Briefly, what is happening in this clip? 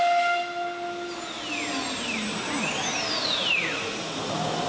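CNC router carving a wooden board: a steady machine whine over hiss.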